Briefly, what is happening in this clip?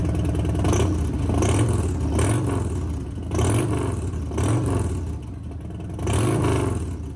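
Harley-Davidson Milwaukee-Eight 107 V-twin on a cold start, running through a Bassani Road Rage 2-into-1 short megaphone whose baffle has had its fibreglass wrap removed.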